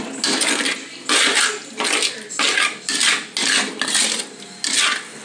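Slotted spatula scraping and knocking against a metal wok while stirring goat meat in a thick sauce: a quick series of scrapes, about two a second, that stops near the end.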